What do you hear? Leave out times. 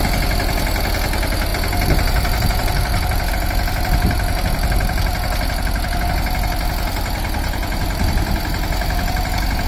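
Swaraj tractor's diesel engine running steadily under load while it pulls a rock-weighted box leveler over tilled soil.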